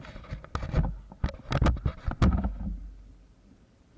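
Footsteps crunching on loose gravel and dirt, irregular steps with a low rumble on the microphone, stopping about two and a half seconds in.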